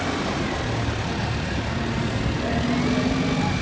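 Steady rumble of engine and traffic noise, with a few faint brief tones over it.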